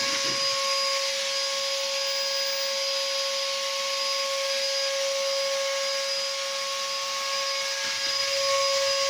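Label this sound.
shop vac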